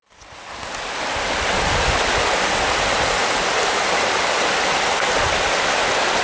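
Steady rushing of a woodland creek. It fades in over the first second or two after a short dropout, with one faint tick about five seconds in.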